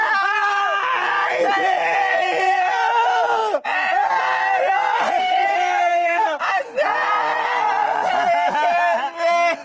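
Two men yelling and wailing over each other, one in a loud sobbing cry. The strained cries run almost without a break, with short pauses near the middle.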